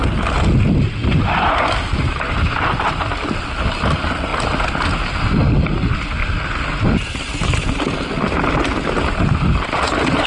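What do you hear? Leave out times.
Mountain bike riding down a dirt trail: a steady rush of tyre and wind noise with frequent irregular knocks and rattles as the bike goes over bumps.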